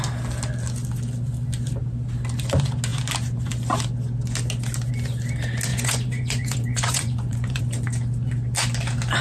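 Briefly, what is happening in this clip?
Foil wrapper of a Pokémon trading card booster pack being torn open and crinkled by hand.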